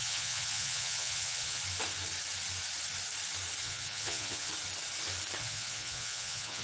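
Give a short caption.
Chopped onions frying in sesame oil in a kadai.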